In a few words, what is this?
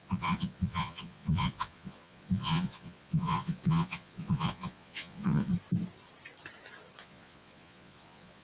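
tape runner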